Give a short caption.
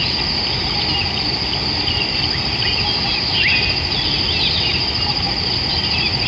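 Wild birds calling: scattered short chirps and whistles throughout.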